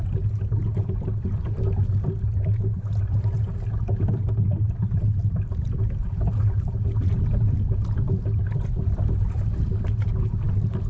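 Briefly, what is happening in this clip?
Water lapping and trickling against a kayak's plastic hull as it moves across choppy water, over a steady low hum.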